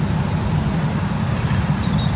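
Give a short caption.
Songbirds calling in scattered short high chirps.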